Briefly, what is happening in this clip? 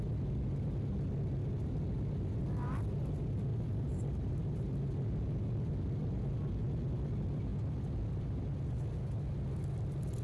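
Jet airliner cabin noise in flight: a loud, steady low rumble of the engines and rushing air, heard from inside the cabin.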